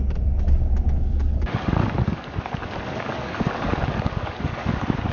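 Thor Magnitude Class C motorhome driving on a gravel highway. At first its engine and road drone are heard low inside the cab. A little under one and a half seconds in, the sound changes abruptly to the front tyre rolling over loose gravel, heard close to the wheel: a dense crackle of stones with wind rush.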